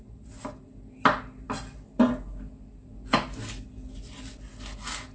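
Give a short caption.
Chef's knife slicing a red chili lengthwise on a bamboo cutting board: a series of sharp knocks of the blade on the wood at uneven intervals.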